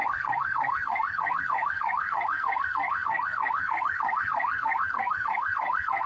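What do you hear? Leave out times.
Australian police car siren in a fast yelp.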